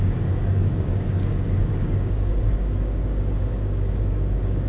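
Car driving along the road: a steady low rumble of engine and tyres.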